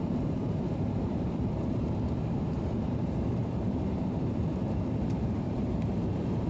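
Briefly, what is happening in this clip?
Steady low rumble of an airliner's engines and rushing air heard inside the passenger cabin during the descent to land.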